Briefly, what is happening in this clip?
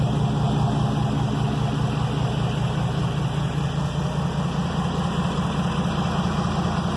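Pickup truck engine idling, heard at its exhaust as a steady, even pulse.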